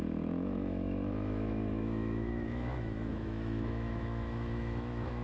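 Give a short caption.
Dirt bike engine running under riding load, its pitch rising and falling as the throttle is rolled on and off.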